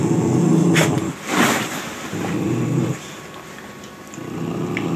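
A dog growling low in three drawn-out bouts, with two short breathy sniffs between the first two.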